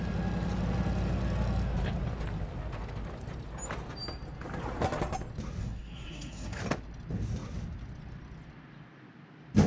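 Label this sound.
vehicle engine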